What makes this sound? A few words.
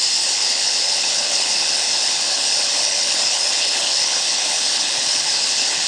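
domino joiner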